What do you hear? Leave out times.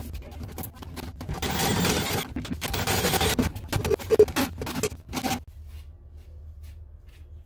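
A cordless drill spins a drum auger's cable in a shower drain.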